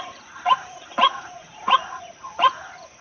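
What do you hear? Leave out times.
White-breasted waterhen (dahuk) calling.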